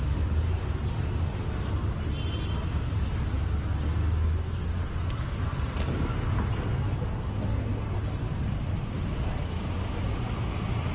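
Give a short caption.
Steady street traffic: the engines and tyres of passing cars and jeepneys make a constant low rumble.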